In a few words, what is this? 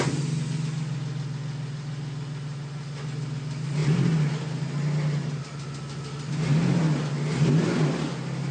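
car exhaust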